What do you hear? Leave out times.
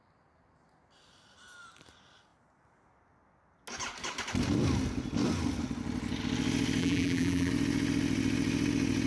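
Aprilia Tuono V4 R's 1000 cc V4 engine through a full Arrow exhaust system.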